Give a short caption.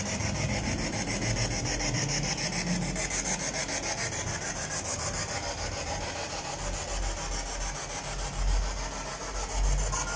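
Steady hiss of static from a handheld spirit box.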